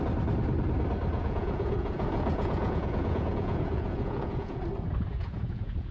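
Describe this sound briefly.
Outrigger boat's engine running steadily.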